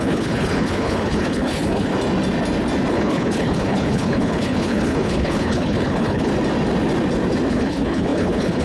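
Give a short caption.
Freight train of covered hopper cars rolling past at close range: a steady loud rumble with the clatter of steel wheels on the rails.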